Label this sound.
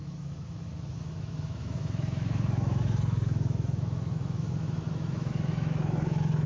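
engine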